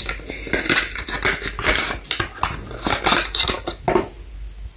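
Thin cardboard carton being handled and opened, its flaps crinkling and rustling in a run of small clicks and scrapes as a tube is slid out. The sound stops about four seconds in.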